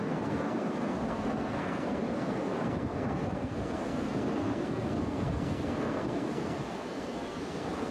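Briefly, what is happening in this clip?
Steady, distant jet roar from the Red Arrows' nine BAE Hawk T1 jets, each with a single Adour turbofan, flying past in formation, with wind buffeting the microphone.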